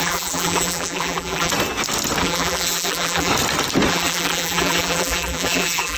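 Dry cereal (granola clusters and flakes) pouring from a box's plastic liner bag into a ceramic bowl: a dense patter of small pieces clinking and rattling on the bowl, stopping near the end.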